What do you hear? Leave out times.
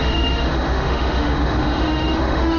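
Heavy diesel machinery running hard during a mud recovery, with a reversing alarm beeping in a steady pulse over the engine noise.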